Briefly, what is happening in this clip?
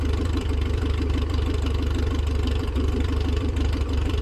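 Continental C-90 air-cooled flat-four engine and propeller of a clipped-wing Piper Cub running steadily at low power on the ground.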